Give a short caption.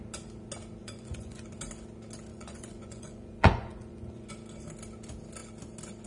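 Wire whisk and spatula working pancake batter in a glass mixing bowl, clinking and tapping against the glass in quick irregular clicks.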